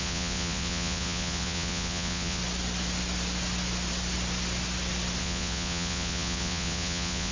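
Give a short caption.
Steady hiss and static with a low steady hum: the noise floor of a transfer with no recorded sound.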